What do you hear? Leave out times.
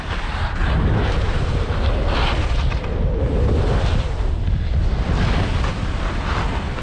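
Wind buffeting the microphone and skis hissing through snow on a downhill run. The rushing noise swells and eases in long surges, with two quieter lulls.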